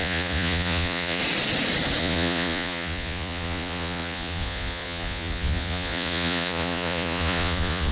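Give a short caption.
Small sea waves breaking on a pebble beach and washing back over the stones.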